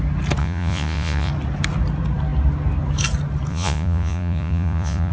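Someone chewing popcorn close to the microphone: irregular crisp crunches and clicks, over a steady low rumble of street traffic.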